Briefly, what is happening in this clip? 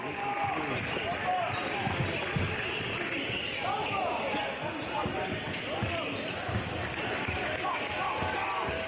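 Game sound on a basketball court: a basketball bouncing on the hardwood floor now and then, amid a steady hubbub of players' and spectators' voices echoing in a large gym.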